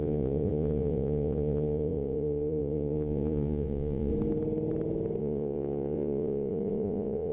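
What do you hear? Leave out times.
A 2005 Ford GT's supercharged V8 running through rear-exit headers, heard from inside the cabin. It pulls hard.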